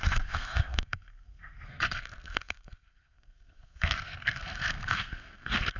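Handling noise on a GoPro: gloved hands rubbing, knocking and pressing on the camera and its housing, with wind rumbling on the microphone. It comes in four loud, uneven bursts with a quieter gap about halfway through.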